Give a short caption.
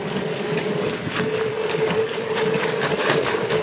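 Gravel bike riding noise: tyres rolling with rattles and clicks from the bike.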